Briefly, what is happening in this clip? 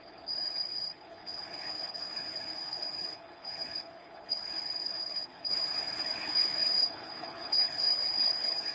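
Metalworking lathe running while a parting tool plunges into a turning piston to cut its ring groove.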